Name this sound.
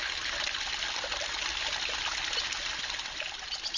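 water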